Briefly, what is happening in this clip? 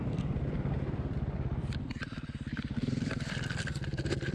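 Snowbike engine running with a steady low note and an even rapid beat.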